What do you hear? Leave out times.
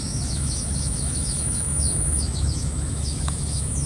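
Outdoor natural ambience.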